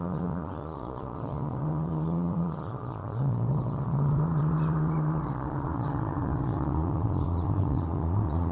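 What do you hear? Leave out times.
A car engine in the distance, its pitch climbing and falling back several times as it goes up through the gears.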